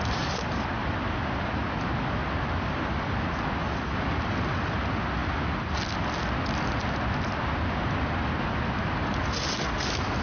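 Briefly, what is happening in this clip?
Steady outdoor background noise, with a few brief rustles and scrapes in dry grass and leaves.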